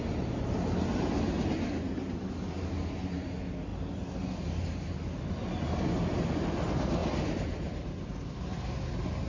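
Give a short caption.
Freight train of autorack cars rolling past close by.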